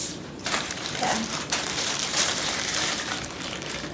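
Minifigure packaging being handled and crumpled, with a series of irregular rustles.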